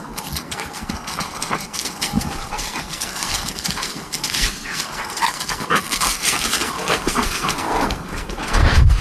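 Footsteps through dry leaf litter and low scrub: a busy crackle of small snaps and rustles, with a couple of heavy low thumps near the end.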